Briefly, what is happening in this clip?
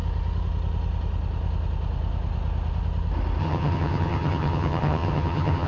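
Triumph Tiger three-cylinder motorcycle engine running steadily under way, its note shifting slightly a few times.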